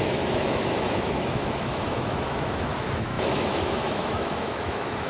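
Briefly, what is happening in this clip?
Ocean surf breaking and washing up a sandy beach: a continuous rushing that swells and eases as the waves come in and draw back.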